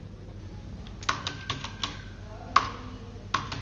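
Computer keyboard being typed: a quick run of keystrokes starts a little over a second in, then a few single clicks and a short burst near the end.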